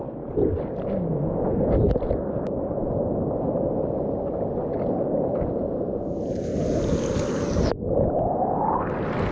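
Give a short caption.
Ocean water sloshing and splashing close around a mouth-held GoPro as a surfer paddles a longboard by hand, with several sharp slaps of arm strokes into the water.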